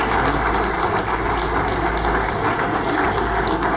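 Crowd applauding: many hands clapping steadily.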